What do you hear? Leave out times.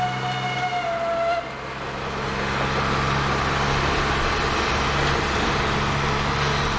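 Narrow-gauge steam tank engine passing close by, its exhaust chuffing in a fast, even beat.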